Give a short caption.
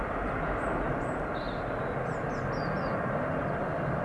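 Airbus A350-1000's Rolls-Royce Trent XWB turbofans running at take-off thrust as the airliner climbs away, a steady jet noise.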